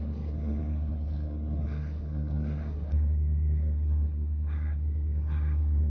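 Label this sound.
crow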